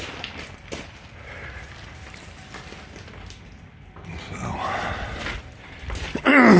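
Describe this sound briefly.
Footsteps and handling noise while walking, with scattered knocks and clicks.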